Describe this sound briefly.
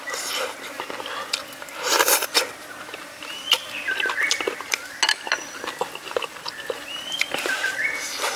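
Steady buzzing of flying insects.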